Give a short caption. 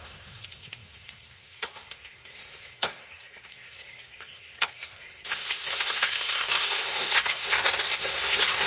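Burning brush and trees crackling.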